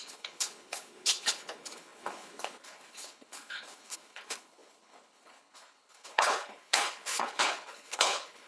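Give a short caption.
Hickory scrap blocks knocking and clattering against each other as they are picked through and handled, in scattered single knocks.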